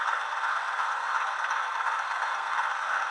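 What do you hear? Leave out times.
A Soundtraxx Econami sound decoder's diesel engine sound, played through a model Class 47 locomotive's small speaker, runs steadily with no bass.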